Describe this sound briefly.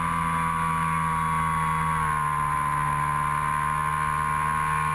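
Skywalker FPV model plane's electric motor and propeller whining steadily in flight, heard up close from the onboard camera.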